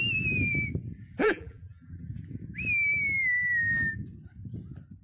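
Two long, loud human whistles, each sliding slightly down in pitch, whistled at a flock of pigeons in flight. A single short, sharp yelp comes between them.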